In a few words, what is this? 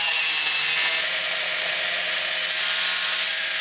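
angle grinder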